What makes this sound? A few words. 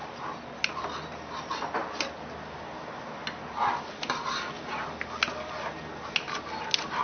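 metal scraper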